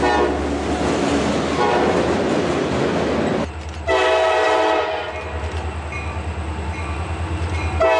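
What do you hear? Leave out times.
EMD diesel locomotive approaching with its engine running under heavy rail noise. It sounds a multi-note air horn several times, with two long blasts early on and later a long, long, short, long sequence, the grade-crossing signal.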